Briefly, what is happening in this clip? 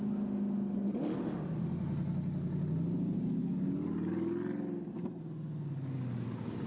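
Audi R8 with a loud aftermarket exhaust revving and accelerating, its engine note rising and falling through several pulls.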